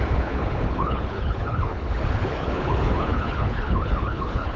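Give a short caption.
A baitcasting reel being cranked to bring in a hooked fish, its gears giving a whine whose pitch wavers as the cranking speeds up and slows.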